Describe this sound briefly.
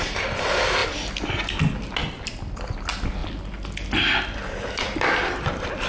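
Eating sounds from two people eating mutton and pork curry with rice by hand: irregular chewing and mouth noises, fingers squishing and mixing rice on plates, and scattered short clicks and taps.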